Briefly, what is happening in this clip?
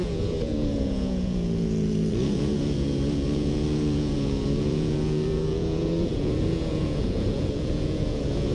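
Race motorcycle's CG 300 stock-class single-cylinder four-stroke engine at full throttle, heard from the bike itself. Its pitch climbs through each gear and drops back at shifts and into corners, again and again. Wind hiss runs underneath.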